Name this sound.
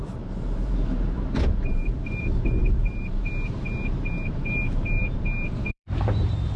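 truck chime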